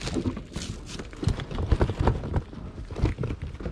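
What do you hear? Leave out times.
Plastic stretch wrap crinkling and uneven knocks as wrapped boxes and an aluminium carry case are shifted and pulled out of a stack.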